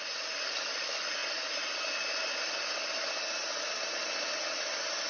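Electric hand mixer running at a steady speed, its beaters whipping eggs and powdered sugar into a thick, pale batter. The motor gives an even whirr with a faint held whine.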